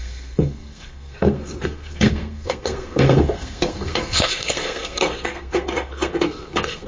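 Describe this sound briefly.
Scattered metal clinks, knocks and rustling from hands and tools working on the sheet-metal base, burner access and gas line of a gas water heater, with several louder clanks.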